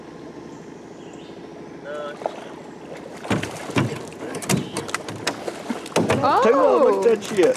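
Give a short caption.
A fish is hauled from the water on a fishing line and over the side of an aluminium jon boat, against a steady low hum.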